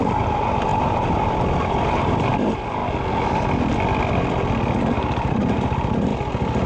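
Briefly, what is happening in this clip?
Dirt bike engine heard from the rider's helmet, revving up and down over a rough trail, with the rattle and knocks of the bike over the ground.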